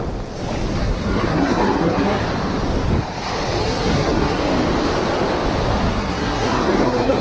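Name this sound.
ocean waves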